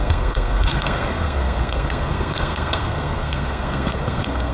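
Handling noise on a handheld camera: sharp clicks and ticks, two loud ones within the first second and fainter ones after, over a steady low rumble.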